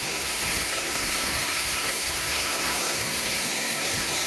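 Hongryong Falls waterfall pouring into its plunge pool: a steady, even rush of falling water with no change in level.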